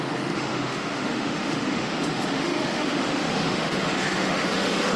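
Steady outdoor background rush, like a distant motor vehicle, growing a little louder near the end, with a couple of faint high chirps.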